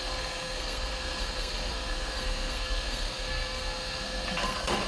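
Hot air rework gun running with a faint steady hum and hiss, with a few steady whining tones. A single sharp click about four and a half seconds in.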